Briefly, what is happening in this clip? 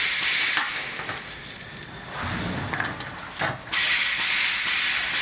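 Plastic wrapping crinkling and rustling in bursts as a bagged door handle and its small fittings are handled and unwrapped, with small clicks and knocks of a screwdriver against the metal parts.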